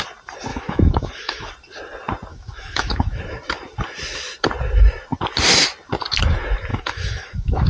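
Footsteps crunching and scuffing on a rocky gravel trail at an uneven walking pace, with low thumps on the microphone and a short hiss about five seconds in.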